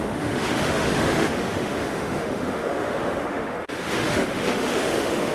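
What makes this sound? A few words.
wind and surf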